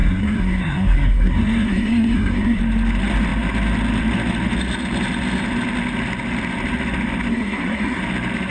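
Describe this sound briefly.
ATV engine running under load while riding over sand.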